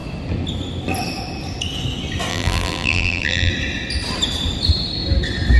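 Badminton rally on an indoor court: sports shoes squeaking on the court surface, sharp racket strikes on the shuttlecock, and players' feet thudding, the heaviest thuds near the end.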